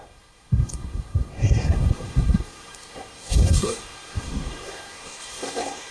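Steady electrical hum and buzz from a cheap wireless microphone, broken by irregular low rumbling bursts of wind or rubbing on the mic and a few faint ticks.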